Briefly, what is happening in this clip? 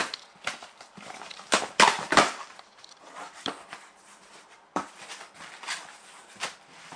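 Cardboard shipping box being opened and handled by hand: irregular scrapes, taps and knocks.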